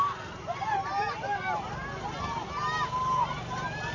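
Many voices calling and chattering over one another, with a steady low rumble underneath.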